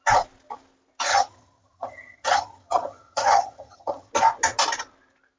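A series of short scrapes and knocks of a spoon against a bowl and a kadai, about one or two a second, as leftover spiced chana dal is spooned over stuffed bitter gourds frying in the pan.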